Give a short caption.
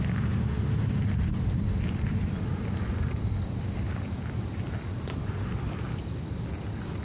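Steady high-pitched chorus of field insects, such as crickets, trilling without a break, over a low rumble and a few faint clicks.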